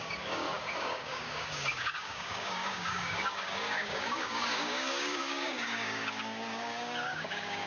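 Opel Adam rally car's engine approaching at full throttle, rising in pitch over the last few seconds. The revs drop briefly near the end, then climb again.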